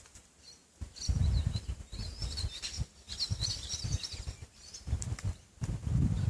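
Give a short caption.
Outdoor ambience: birds chirping, with gusts of wind rumbling on the microphone.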